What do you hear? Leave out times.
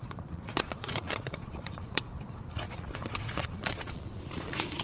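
Crinkling and rustling of a freeze-dried meal pouch as it is closed and handled, a scatter of irregular sharp clicks and crackles.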